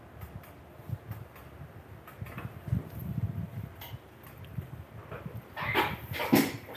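Glass pan lid lifted off and a spatula stirring rice and broken spaghetti in a frying pan: soft scrapes and light clicks, busier near the end.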